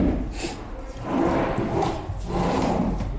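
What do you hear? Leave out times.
Laminate-finished drawers of a TV unit being slid open and pushed shut, several short sliding rubs with a few knocks.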